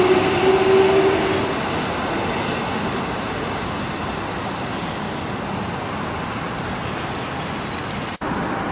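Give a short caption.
Kintetsu electric commuter train pulling out of a station.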